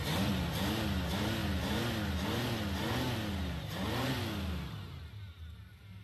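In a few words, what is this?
car engine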